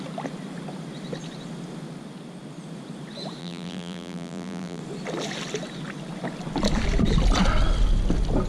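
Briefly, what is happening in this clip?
A hooked piapara thrashing and splashing at the water's surface beside a fishing kayak as it is brought to the landing net.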